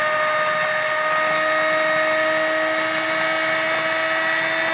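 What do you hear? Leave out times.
Walita RI3109 stand mixer's motor whining steadily as its twin beaters mix flour into carrot cake batter.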